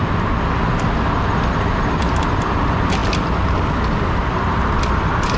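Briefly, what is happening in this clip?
Steady ride noise from a fat-tire e-bike under way: wind rushing over the microphone and the tires humming on the road, with frequent small clicks and rattles.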